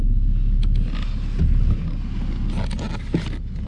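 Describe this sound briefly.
Car cabin noise while driving: a steady low drone of engine and road rumble, with a few faint clicks and rattles.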